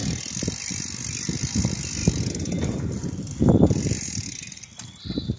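Bicycle rattling and knocking as it rolls along a paved trail, jolted by bumps in the asphalt; the loudest knock comes about three and a half seconds in.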